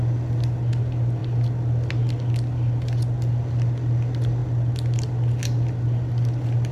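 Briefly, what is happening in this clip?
Small crinkles and clicks from a plastic sauce packet being squeezed and handled over parchment paper, scattered irregularly, over a steady low hum.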